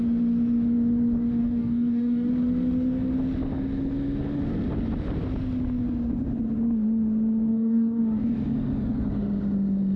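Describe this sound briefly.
A vehicle engine droning steadily on the move.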